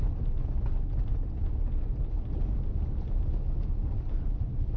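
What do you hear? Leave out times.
Steady low rumble of an SUV driving along a rough dirt track, heard from inside the cabin: tyre and road noise mixed with wind, with scattered small knocks throughout.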